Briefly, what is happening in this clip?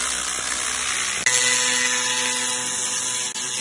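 2000 W handheld fiber laser head firing on a steel channel section, the beam striking the metal with a steady, loud crackling hiss.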